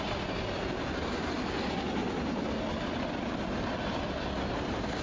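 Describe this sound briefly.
Freight cars of a passing freight train, autoracks and boxcars, rolling by close at hand: a steady noise of steel wheels running on the rails, swelling briefly a few times.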